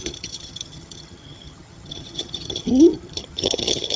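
Glass bead necklace and costume jewelry clinking and rattling as they are handled and laid down on the pile: scattered light clicks, a cluster near the start and more through the second half.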